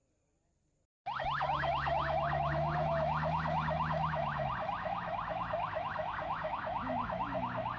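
Ambulance siren in a fast yelp: rising sweeps at about six a second, starting suddenly about a second in. A low steady hum lies beneath it for a few seconds.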